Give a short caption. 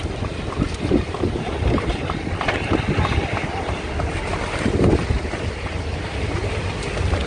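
Wind buffeting the microphone over the low rumble of street traffic.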